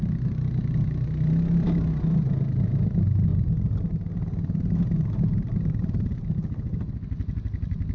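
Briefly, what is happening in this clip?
Honda Foreman ATV's single-cylinder four-stroke engine running under way on a trail, its pitch rising and falling with the throttle.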